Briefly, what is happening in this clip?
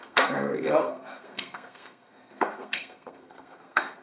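Scattered sharp clicks and knocks from a plastic flip-out sink tray and its metal hinge being handled and pushed into place in a wooden cabinet, with a stubby screwdriver tightening the hinge screws.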